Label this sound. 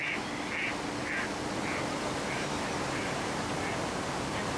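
duck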